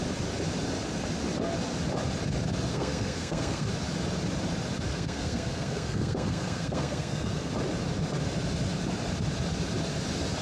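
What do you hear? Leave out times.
Carriage of a steam-hauled heritage passenger train running along the line: a steady rumble and rush of the train, with irregular clicks of the wheels over the rail joints.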